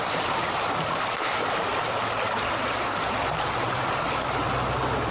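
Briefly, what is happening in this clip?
Shallow creek running steadily over a riffle.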